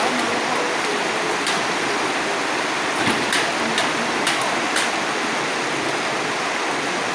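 Steady rushing of a river flowing over shallow rapids. Several short, sharp clicks or knocks sound over it between about one and a half and five seconds in.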